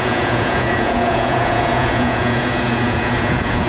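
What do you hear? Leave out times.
Freight train of tank cars rolling past close by: steady rumble and rattle of steel wheels on the rails.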